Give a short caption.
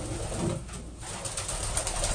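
Racing pigeons cooing in their loft.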